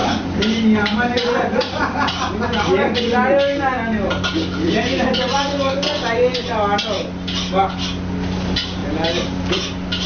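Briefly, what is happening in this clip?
Metal spatula scraping and tapping against a wok in quick, repeated strokes as rice is stir-fried, with frying sizzle underneath.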